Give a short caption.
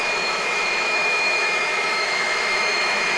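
Compressed-air blow gun blowing water off a freshly washed car body so that it will not drip during painting.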